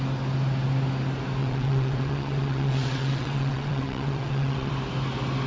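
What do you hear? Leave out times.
Washington Metro 7000-series railcars pulling out of the station.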